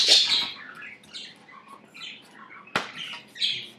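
Pet budgerigars chattering and chirping in short high squawks, loudest at the start, with a single sharp click about three seconds in.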